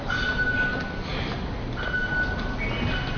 Xinyi Anhe Station, 大安區, Taipei City - walking into the MRT station
walking into the MRT station, Traffic Sound
30 July, 18:04